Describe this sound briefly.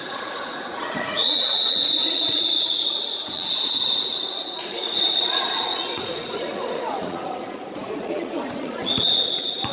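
Basketball being dribbled and bounced on a hard indoor court during a game, with players' and spectators' voices over it, echoing in a large hall.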